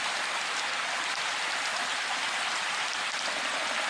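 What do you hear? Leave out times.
Steady rain falling, an even hiss with a few faint ticks scattered through it.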